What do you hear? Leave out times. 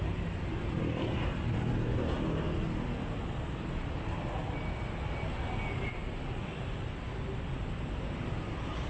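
Busy city-street ambience: road traffic running past with a steady low rumble of engines and tyres.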